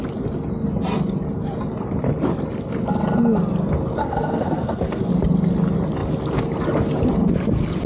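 Steady low hum of the boat's motor, with water pouring and splashing as a shrimp pot comes out of the water, and a few sharp knocks near the end.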